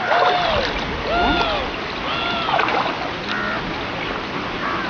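A wooden river boat being poled along, with water moving against the hull. Faint repeated calls that rise and fall in pitch come about once a second.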